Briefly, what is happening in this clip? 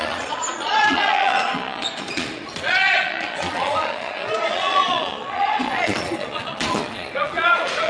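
Dodgeball game in a gym: players' voices calling out over the reverberant hall.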